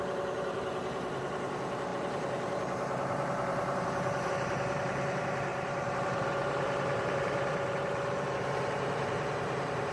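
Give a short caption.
Doosan Solar 140LC-V excavator's diesel engine idling steadily.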